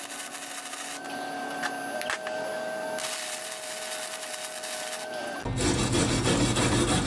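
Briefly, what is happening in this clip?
MIG welder arcing on quarter-inch steel flat bar in crackling bursts that start and stop, as the hinges and clasp are welded to the door frame.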